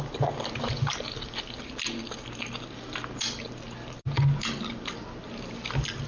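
Chewing of birria ramen noodles: soft wet mouth clicks and smacks at an uneven pace, with a few sharper clicks.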